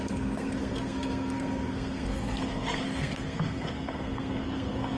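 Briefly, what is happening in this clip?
Steady low mechanical hum from a running motor, with occasional light clicks and rustles of bags being handled.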